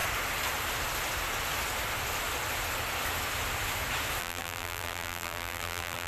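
Steady, even hiss of background noise with a few faint scattered ticks.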